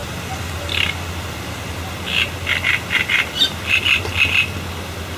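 A frog croaking at the pond: one short croak about a second in, then a quick run of about nine croaks, roughly four a second, the last few the loudest.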